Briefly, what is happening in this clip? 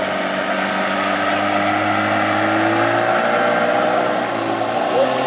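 Outboard motor on a small open metal boat running at speed as the boat accelerates away, its steady engine note over the hiss of the wake.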